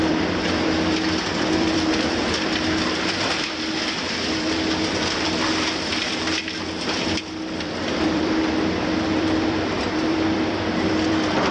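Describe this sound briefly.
Long-front demolition excavator's tool crunching and breaking concrete high on a building, with debris crackling and crumbling down, over the steady hum of diesel machinery and hydraulics.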